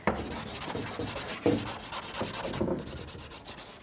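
A stick of compressed charcoal rubbed and scraped across the drawing surface in repeated strokes, making a faint, dry, scratchy sound as it lays down a dark black mark.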